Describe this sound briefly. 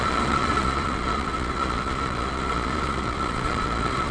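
Ultralight aircraft engine and propeller droning steadily, heard from inside the cockpit in flight.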